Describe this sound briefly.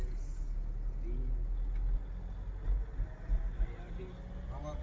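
Road and engine noise inside a moving car's cabin: a steady low rumble, with a few brief louder knocks as the car rides over bumps.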